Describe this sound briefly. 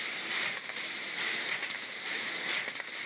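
A folder-gluer running steadily while gluing and plow-folding sheets into pocket folders: a constant mechanical hiss and whir from its belts and rollers, dotted with frequent light clicks.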